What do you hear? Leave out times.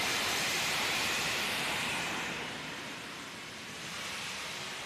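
LNER A3 Pacific Flying Scotsman blowing steam from its open cylinder drain cocks.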